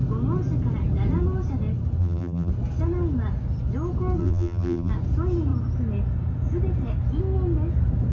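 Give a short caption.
Steady low running rumble inside a moving limited express train, with indistinct voices talking throughout.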